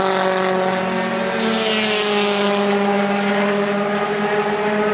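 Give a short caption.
World Rally Car engines, among them a Ford Fiesta WRC and a Hyundai i20 WRC, running hard under acceleration.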